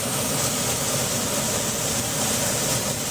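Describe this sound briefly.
Trane XB90 gas furnace running steadily, its inducer draft motor whirring and the gas burners firing with a constant rush.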